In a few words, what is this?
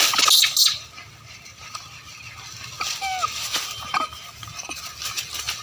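rustling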